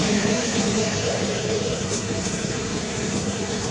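Steady background hiss with a faint low hum under it and a few faint high ticks near the end.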